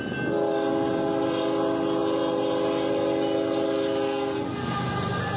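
Nathan Airchime K5HLL air horn on a Union Pacific GE C45ACCTE (ES44AC) diesel locomotive sounding one long chord-like blast of about four seconds. The diesel engine of the approaching locomotive rumbles underneath and carries on after the horn stops.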